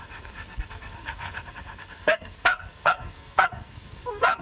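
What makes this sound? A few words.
dog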